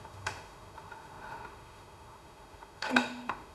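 Distributor being lowered by hand into a V8 engine block: a light click and a few faint ticks, then a louder short clunk about two and a half seconds in as the distributor drops into place on its drive gear.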